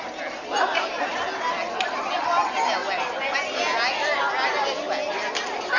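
Indistinct chatter of a group of children, several voices at once with no clear words.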